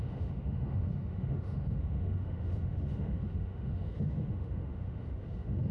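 Running noise of the Haruka limited express train heard from inside the passenger car: a steady low rumble of wheels on rail, with a few faint ticks here and there.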